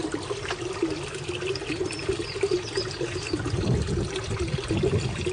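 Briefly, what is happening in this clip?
Water pouring from the return pipes into a garden koi pond: a steady splashing trickle on the pond surface.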